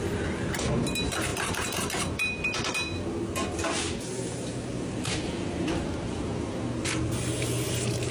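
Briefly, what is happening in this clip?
A scraper rasping and clicking against a stainless steel flat-top griddle and its grease trough in quick bursts of strokes, with a brief metallic ring on some hits, over a steady low hum.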